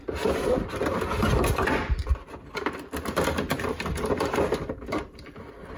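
Clear plastic blister tray and plastic insert being handled and pried apart while securing tape is worked loose, giving irregular crinkles and clicks, with one sharper click about two seconds in.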